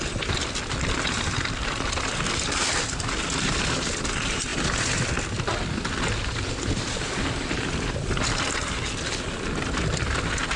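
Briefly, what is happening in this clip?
Mountain bike ridden fast down a rough gravel forest singletrack, heard from a chest-mounted GoPro: wind buffeting the microphone and tyres rumbling over the trail, with frequent knocks and rattles from the bike over roots and stones.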